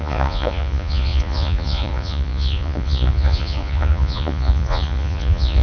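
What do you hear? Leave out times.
Irregular knocks and scrapes of hands and climbing shoes jamming and shifting in a wooden crack board while the climber hangs and moves upside down along it.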